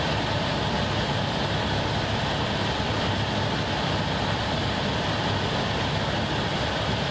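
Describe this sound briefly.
Helicopter in flight, heard from inside the cabin: the turbine engine and rotor running at a steady, unchanging pitch.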